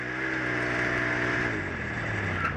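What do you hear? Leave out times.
UTV race engines revving hard, the pitch rising and falling again and again with the throttle.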